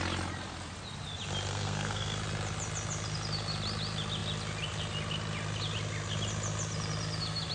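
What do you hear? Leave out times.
A tractor engine runs steadily at a low, even idle.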